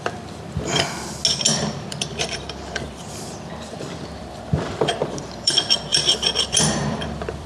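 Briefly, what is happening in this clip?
Metal-on-metal clinks and taps of a spanner working the expanding collet of a blind bearing puller, tightening it inside a wheel bearing.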